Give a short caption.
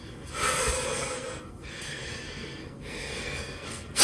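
Breaths heard in and out.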